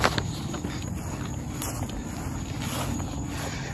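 Footsteps of a person walking across grass and onto loose gravel, soft and irregular, over a low steady rumble.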